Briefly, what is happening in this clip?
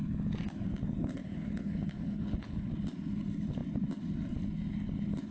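Aerial fireworks bursting in quick succession, a dense run of bangs and crackles, over a steady low hum.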